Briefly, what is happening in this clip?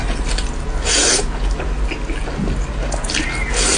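Wet chewing and slurping of noodles: many short mouth clicks and smacks, with several louder slurps spread through, over a steady low hum.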